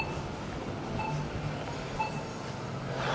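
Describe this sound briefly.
Pedestrian crossing signal's locator tone.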